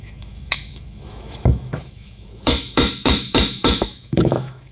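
Sharp knocks on a mobility-scooter front-wheel axle as the spacer is smacked into line with the axle and fork. There is one knock, then five in quick succession at about three a second, then a few more.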